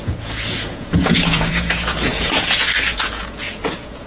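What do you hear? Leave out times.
A Bowman's Best trading card box being handled and unwrapped: crinkling and tearing of its wrapping in two stretches.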